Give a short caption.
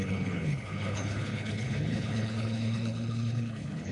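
Car engines running, the engine note rising and falling a few times over a steady low hum.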